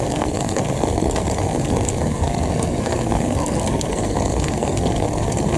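Steady low rumble with a light hiss, no single event standing out: outdoor trackside background noise while an electric commuter train is still far off down the line.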